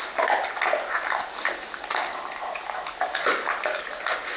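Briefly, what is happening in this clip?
Dog chewing and gnawing a bone.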